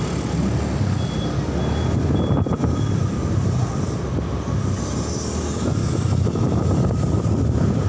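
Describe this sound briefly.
Motorcycle on the move in city traffic: steady engine and road noise.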